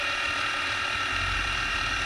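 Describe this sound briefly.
Milling machine spindle running with a small cutter machining holes in an aluminium plate.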